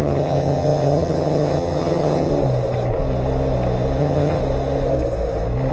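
Off-road 4x4's engine running hard on a muddy track, its pitch rising just after the start, dropping about two and a half seconds in, then rising again near the end as the throttle and gears change.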